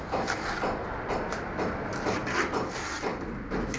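A jumble of irregular knocks, taps and scraping, several a second, over a low rumble.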